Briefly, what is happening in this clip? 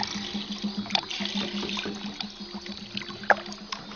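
Water trickling, with scattered sharp drips.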